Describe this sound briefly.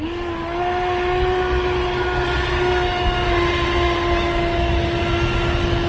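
WLToys WL912-A RC speed boat's 390 brushed motor whining at full throttle as the boat runs across the water.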